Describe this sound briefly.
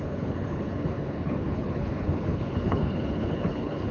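R160A subway car running between stations, heard on board: a steady rumble of wheels on rail.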